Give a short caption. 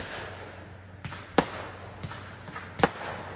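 Consumer aerial fireworks going off.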